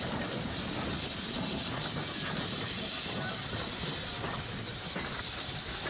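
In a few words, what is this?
steam locomotive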